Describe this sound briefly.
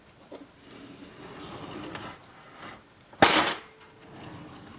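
Metal cutlery and serving spoons clinking and rattling in wire mesh baskets as they are set into a kitchen drawer, in several separate clatters.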